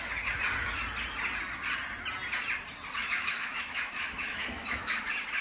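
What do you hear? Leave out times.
A large colony of rooks cawing in the treetops.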